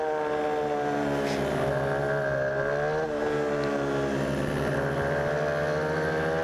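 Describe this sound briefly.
Onboard sound of a mini road-racing motorcycle's engine at race pace.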